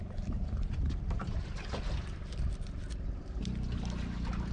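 A motorboat engine running steadily at low revs, its note shifting slightly about three and a half seconds in, with scattered light clicks over it.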